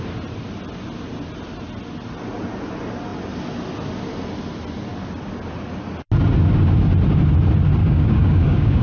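Automatic car wash running, heard from inside the van's cabin: a steady, even hiss. About six seconds in, it cuts abruptly to a louder low rumble of the van driving.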